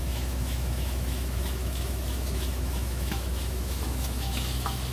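Shaktiman multi-crop thresher running steadily with a deep hum while threshing castor, with shelled castor seeds pouring in a hissing stream from its outlet chute into a metal tub. A faint rattle repeats about three times a second.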